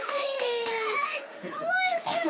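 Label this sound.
children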